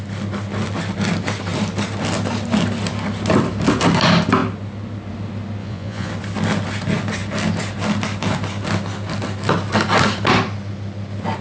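Bread knife sawing through a crusty sourdough loaf in quick rasping strokes, with two sharper knocks, the loudest about three and a half seconds in and another about ten seconds in.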